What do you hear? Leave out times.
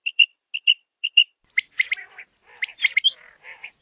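Female common quail (batair) calling.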